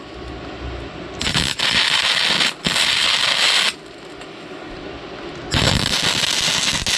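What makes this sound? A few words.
welder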